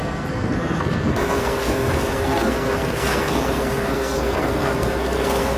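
Boat engine running steadily, with wind buffeting the microphone and water washing. A steady hum joins about a second in.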